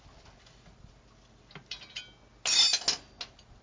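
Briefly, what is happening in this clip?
Steel hand tools and a steel leaf-spring hanger clinking as a bolt is tightened with a wrench.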